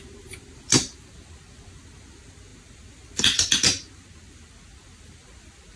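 Slime being pressed and worked, giving off sharp little popping clicks as air pockets burst: one about half a second in, then a quick run of about five together near the middle.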